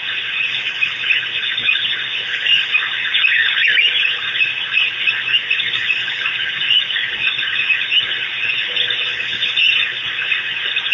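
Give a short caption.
A dense, steady chorus of calling frogs.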